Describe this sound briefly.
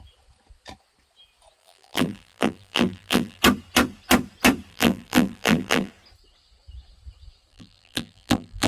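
Chopping with a blade on wood: a few scattered single strokes.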